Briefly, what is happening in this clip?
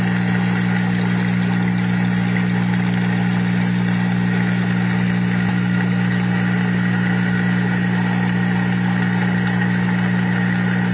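Electric pump of an aquaponics fish tank humming steadily at a low pitch, with no change in speed or level.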